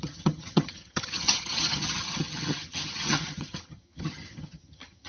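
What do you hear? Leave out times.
Plastic mailing bag rustling and crinkling as T-shirts are handled and packed away.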